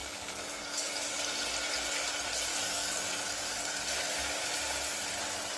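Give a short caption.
Sabudana and potato pakoras deep-frying in hot refined oil.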